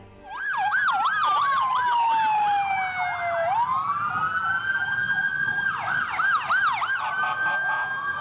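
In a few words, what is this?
siren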